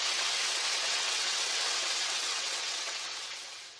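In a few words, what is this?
waterfall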